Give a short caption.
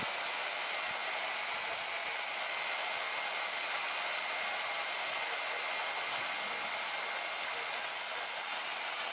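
Greyhound track's mechanical lure running along its rail: a steady, loud mechanical whirr and grinding with a faintly wavering whine.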